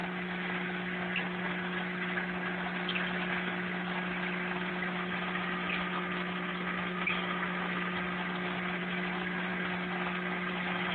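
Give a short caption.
Steady low electrical hum over a faint even hiss, with a few small clicks.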